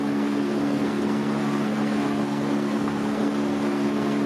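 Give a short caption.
Tour boat's motor running steadily, a constant hum heard from on board the moving boat.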